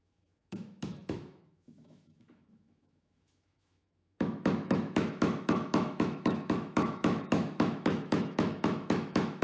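A hammer tapping fast and evenly, about five strikes a second, knocking a chipboard drawer panel down onto its glued wooden dowels. The tapping starts about four and a half seconds in, after a few scattered knocks.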